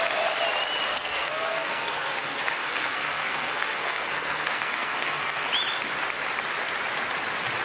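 Large audience applauding as the anthem ends, with a few short calls near the start and a brief rising whistle about five and a half seconds in.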